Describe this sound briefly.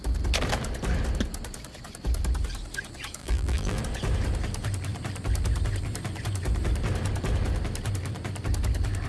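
Hand drill for friction fire.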